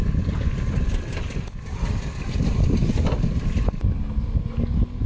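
Boat motor idling, a steady low rumble, with a light knock about four seconds in.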